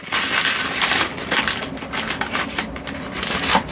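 Tissue paper rustling and crinkling softly in irregular crackles as it is unfolded and pulled back by hand.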